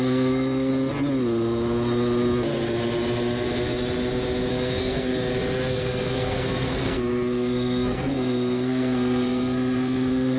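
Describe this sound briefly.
Two-stroke ATV engines from a Yamaha Blaster and a Kawasaki Tecate 4, recorded onboard as they ride side by side. The engines rev up and drop in pitch at each gear change several times.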